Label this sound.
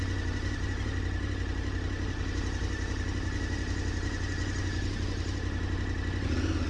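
motorcycle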